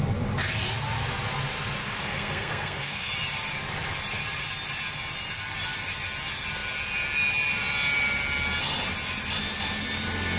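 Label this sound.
angle grinder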